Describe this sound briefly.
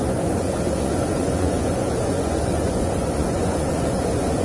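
Deep, steady rushing noise of a refuelling tanker's engines and slipstream in flight, heard from aboard the tanker.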